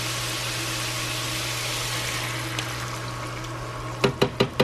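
Minced garlic sizzling in avocado oil in a frying pan, a steady hiss over a low hum. About four seconds in, a quick run of knocks as a spoon scrapes crushed tomatoes out of a can into the pan.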